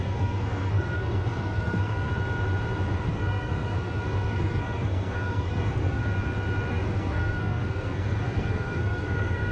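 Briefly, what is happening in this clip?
Electric multiple-unit train running, heard from the motorman's cab: a steady rumble with a constant high whine.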